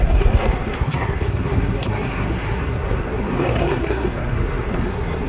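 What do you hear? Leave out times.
Noodle soup being eaten: a spoon and chopsticks clicking against the bowl, and noodles slurped off the spoon.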